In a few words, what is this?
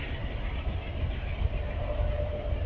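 train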